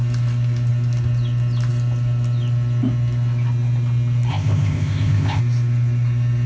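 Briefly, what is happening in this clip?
A steady low electrical hum.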